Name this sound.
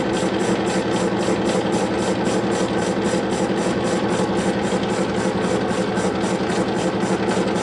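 metal lathe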